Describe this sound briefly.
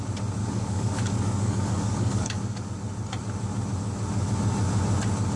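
Ford 7.5-litre (460) V8 of a 1995 F-250 idling steadily while the transmission is shifted through the gears, with scattered light clicks. No grinding: the freshly bled hydraulic clutch releases fully.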